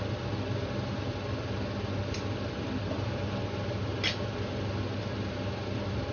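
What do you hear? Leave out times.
Steady low mechanical hum, like a fan or kitchen appliance running, with a handful of small sharp clicks and taps as raw chicken wings are handled and deboned over a steel bowl.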